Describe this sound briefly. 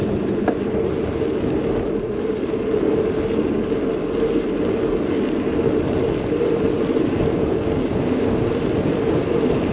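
Steady wind and rolling noise from riding a bicycle, with a constant low hum underneath.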